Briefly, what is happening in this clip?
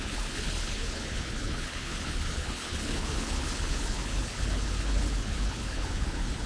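Rainy street ambience: a steady hiss of rain and wet street noise over a low rumble.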